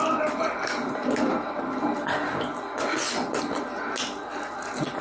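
Close-miked eating of sauce-covered spare ribs by hand: wet mouth smacks and chewing, with a scattering of short sharp clicks, about eight in five seconds.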